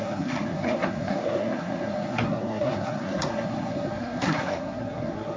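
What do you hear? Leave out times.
A JCB 3DX Super backhoe loader's diesel engine running steadily with a whining tone while the backhoe works.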